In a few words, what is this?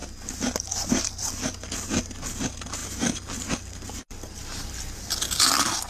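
ice chewing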